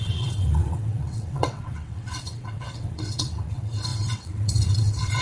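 Light clinks and taps of a stainless-steel plate against the rim of a steel mixing bowl as chopped vegetables are scraped off it by hand, over a steady low hum.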